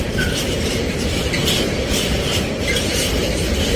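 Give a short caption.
Freight train of tank wagons rolling past at close range: a steady rumble of wheels on rails with repeated clicks and clatter from the wagon wheels.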